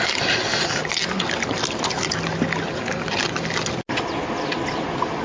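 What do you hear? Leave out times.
Several dogs eating from a pile of fried duck meat.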